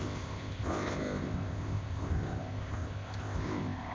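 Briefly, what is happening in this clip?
ThunderROARus monster truck's supercharged V8 engine revving up and down in repeated surges as the driver works the throttle to hold the truck up on its rear wheels in a wheelie.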